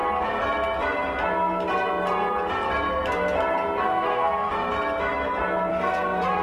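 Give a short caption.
A ring of six church bells (16 cwt, tenor in E) being change-rung, heard from the ringing chamber below: a steady, unbroken run of bell strokes in turn. The tenor bell is badly oddstruck, so its strokes fall unevenly in the rhythm.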